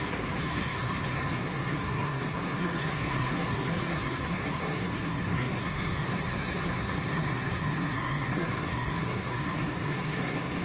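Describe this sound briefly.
JCB 3DX backhoe loader's diesel engine running steadily at a constant pitch while the backhoe arm works coal out of a truck bed.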